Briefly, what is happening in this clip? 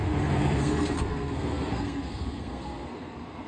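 A freight train hauled by the GEA-class diesel locomotive 4534 passing through a station.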